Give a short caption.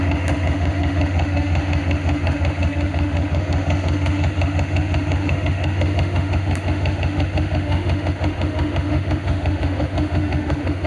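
Thai fishing boat's engine running steadily at low speed with a rapid, even chugging beat and a steady hum.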